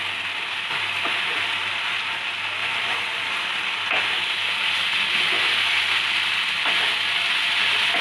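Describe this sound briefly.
Minced soya frying in oil in a non-stick pan, sizzling steadily while a wooden spatula stirs it.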